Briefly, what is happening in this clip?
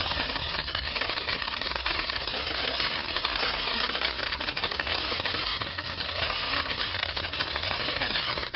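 Crackling fountain firework spraying sparks.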